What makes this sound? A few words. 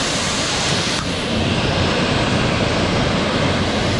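waterfall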